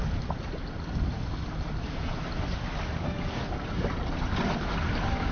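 Wind buffeting the microphone on an open boat at sea, a steady gusty rush with the sea washing around the hull.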